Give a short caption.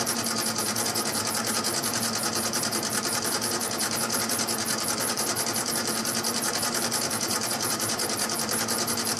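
Mini lathe running steadily while a small-nose-radius carbide insert turns a delrin bar. The motor and gear drive make a constant whine with a fast, even buzz.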